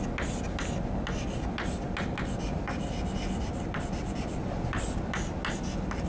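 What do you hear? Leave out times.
Pen writing: faint, irregular light taps and strokes of a pen over low room hiss.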